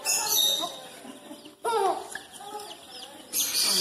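Baby chicks peeping, many thin high cheeps one after another. About two seconds in comes a short loud cry that falls in pitch, and near the end a burst of rustling noise.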